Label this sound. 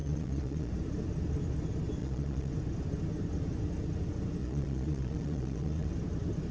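engine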